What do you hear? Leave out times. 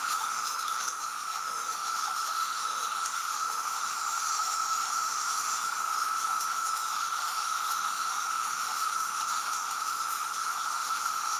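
A small tiered garden fountain, its water splashing and trickling steadily from the upper bowl into the lower basin.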